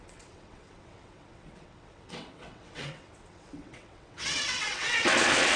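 A cordless drill/driver driving a set screw into a wooden cabinet panel. The drill's whir starts about four seconds in and runs for about a second and a half, louder toward the end. It follows a few light knocks from handling the parts.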